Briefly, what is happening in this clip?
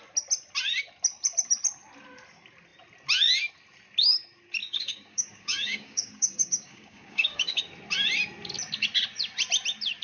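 Long-tailed shrike (cendet) singing a rapid, varied stream of sharp chirps, trills and whistled sweeps, delivered in quick bursts with short gaps.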